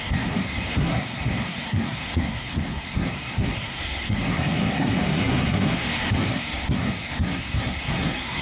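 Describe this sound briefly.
Jet engine of a jet-powered monster fire truck running hard, shooting flame into a car: a loud steady rush with a high whine, and uneven low rumbling pulses on top.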